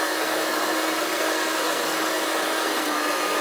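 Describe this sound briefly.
Electric mixer grinder (mixie) grinding green chillies into a paste.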